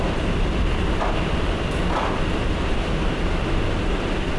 corridors, mladinska - intercom, rain, thunder
Slovenija, 11 May 2014